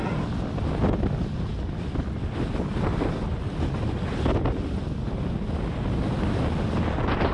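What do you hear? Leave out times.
Heavy wind rushing over the microphone of a helmet camera on a horse being ridden at speed across open ground. The noise is loud and continuous.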